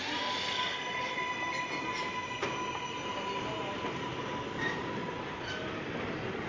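R188 subway train pulling out and accelerating away: its motors whine, climbing in pitch at first and then holding a steady high note, over the rumble of wheels on rail. There is a sharp click about two and a half seconds in.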